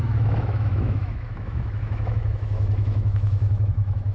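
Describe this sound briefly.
Honda motorcycle engine running steadily while riding, with wind and road noise.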